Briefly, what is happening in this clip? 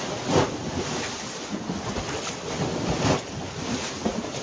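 Small waves washing onto the beach from a calm sea, with wind noise on the microphone.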